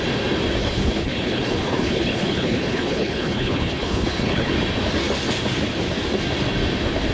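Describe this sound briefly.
Freight train tank cars rolling past: a steady rumble and clatter of steel wheels on the rails.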